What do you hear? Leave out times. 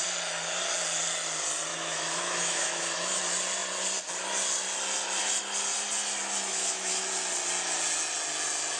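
International Harvester farm tractor's diesel engine running at full power under load while pulling a weight-transfer sled.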